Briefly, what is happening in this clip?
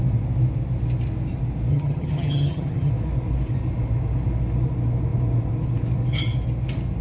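A steady low machine drone, like a running engine, holds at an even level throughout, with a few light clicks scattered over it.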